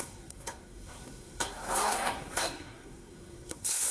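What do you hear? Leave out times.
TIG welding arc on a steel-to-brass tube joint as filler rod is fed in, crackling and spitting in irregular bursts over a steady hiss. It sounds quite unlike TIG welding on plain steel, a sign of the brass boiling and fuming under the arc.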